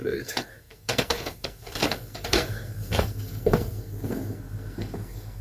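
Scattered soft knocks and clicks at irregular intervals over a low steady hum, with a faint, indistinct voice.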